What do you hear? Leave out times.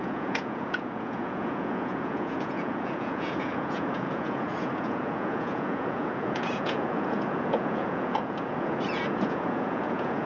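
Steady in-flight cabin noise of an Airbus A380 airliner at cruise, an even rush with scattered small clicks and knocks of things being handled.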